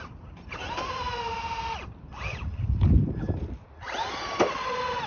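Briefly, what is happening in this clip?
Electric motor of a battery-powered RC car whining in two short bursts, its pitch rising and falling as it speeds up and slows.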